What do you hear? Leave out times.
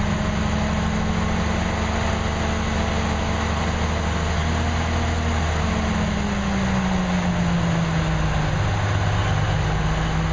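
M817 5-ton 6x6 military dump truck's Cummins diesel engine running steadily while it powers the hydraulic hoist lifting the dump bed.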